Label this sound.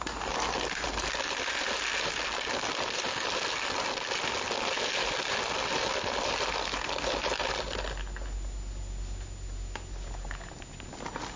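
rustling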